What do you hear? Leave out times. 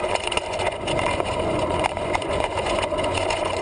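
Continuous ride noise from a mountain bike rolling down a dirt trail, picked up by a GoPro mounted on the bike: tyre rumble and wind noise, with a dense, irregular clatter of small knocks and rattles.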